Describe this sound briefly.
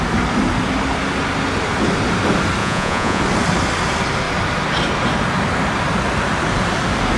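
Diesel shunting locomotive running as it moves slowly along the yard tracks, its engine a faint steady hum under a constant wash of traffic noise.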